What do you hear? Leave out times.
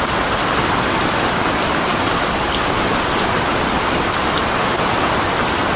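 Steady rain falling: an even hiss sprinkled with many small, sharp drop ticks.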